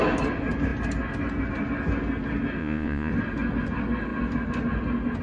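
Model freight train rolling over its track: a steady rumble and hum with scattered light clicks from the wheels. A brief louder sound comes right at the start.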